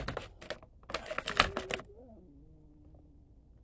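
Clear plastic packaging being handled, a quick run of clicks and crackles for about two seconds that then stops.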